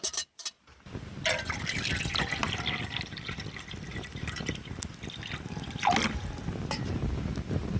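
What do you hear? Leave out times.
Wood being split by batoning a knife through it on a chopping block.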